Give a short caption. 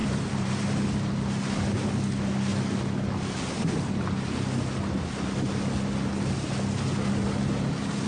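A boat's engine runs at a steady low hum under the rush of water along the hull, with wind buffeting the microphone in gusts.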